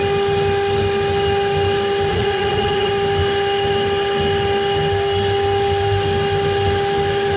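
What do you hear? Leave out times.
Water-cooled spindle of a 1325 CNC router whining steadily while a fine engraving bit carves a relief into wood, with a steady hiss from the cutting.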